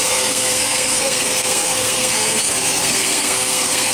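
Raw chicken pieces sizzling in hot oil in a pot, a steady hiss, with two light clicks of the wooden spatula against the pot, one at the start and one about two and a half seconds in.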